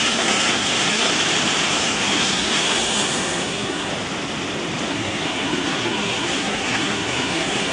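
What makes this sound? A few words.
rushing water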